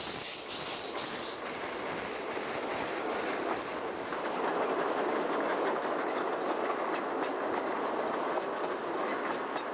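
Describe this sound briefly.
Small-scale live steam locomotive with a steady hiss of steam.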